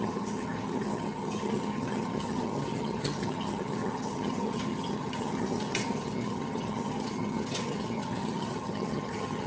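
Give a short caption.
Ankarsrum stand mixer running steadily, its motor humming while the turning bowl kneads a large, heavy batch of bread dough against the roller and scraper. A few short knocks cut through.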